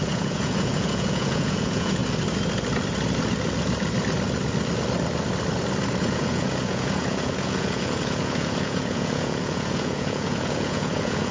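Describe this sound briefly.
The B-25 Mitchell's two Wright R-2600 radial engines idling steadily, propellers turning at low power on the ground.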